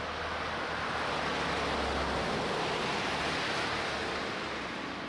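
Paintball smoke grenade hissing as it burns, an even, loud rushing hiss that swells a little past the middle and then eases slightly.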